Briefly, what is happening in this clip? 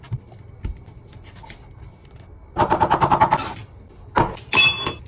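Kitchen food-prep sounds.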